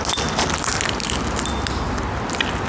Inside an abandonded hangar in the Wasteland along the rail tracks near Weststation. You can hear the trains and traffic from the inside of the huge hall and the broken pieces of glass that I was walking on.
Molenbeek-Saint-Jean, Belgium